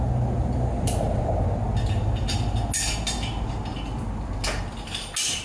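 Light metallic clicks and clinks of an aluminum cabinet-hardware jig being handled as its stop is fitted back onto the rule. The clicks are scattered, and the two sharpest come about halfway through and near the end.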